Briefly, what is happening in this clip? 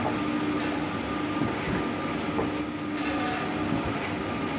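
Toilet paper production machinery running steadily, a continuous mechanical noise with a held tone and scattered clicks and knocks.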